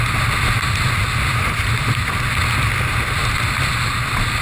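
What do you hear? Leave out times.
Windsurf board planing fast over choppy water: a steady rush of water and spray with low wind buffeting on the boom-mounted camera, broken by frequent short, sharp slaps as the board hits the chop.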